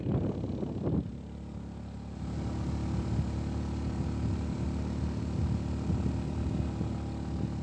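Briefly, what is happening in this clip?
Motorbike engine running steadily as the bike climbs a hill road, its note rising slowly.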